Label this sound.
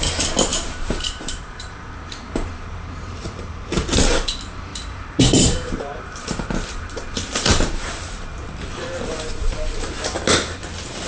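box cutter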